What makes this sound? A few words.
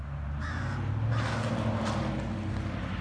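crow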